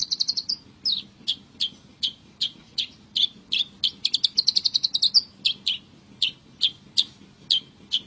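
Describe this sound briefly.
Long-tailed shrike (cendet) calling.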